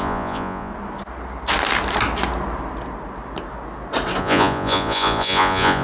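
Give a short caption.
Handling noise while the AMD stock cooler is screwed down onto the motherboard: scattered clicks and taps of the screwdriver and cooler, with crinkling of the anti-static bag underneath.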